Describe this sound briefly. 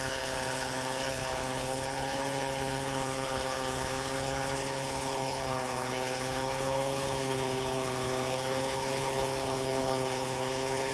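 Stihl 070 chainsaw, a big two-stroke, running steadily under load as it rips lengthwise along a log in freehand milling. Its pitch dips and recovers slightly a few times as the cut loads it.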